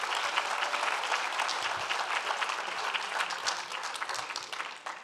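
Large audience applauding, a dense even clapping that dies away over the last second.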